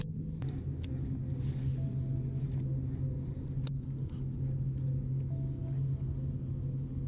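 Boat motor running steadily with a low hum, its pitch dropping slightly about half a second in. A few sharp clicks fall about half a second and three and a half seconds in.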